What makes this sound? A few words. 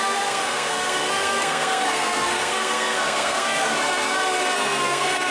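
motor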